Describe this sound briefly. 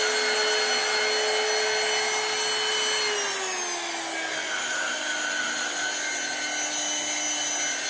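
Black+Decker Powerseries+ 16V MAX cordless stick vacuum running over carpet.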